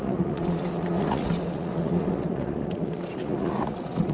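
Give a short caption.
Toyota car's engine and road noise heard from inside the cabin while driving, the engine note rising and dipping again and again as the throttle changes, over a steady hiss, with a scattering of short clicks.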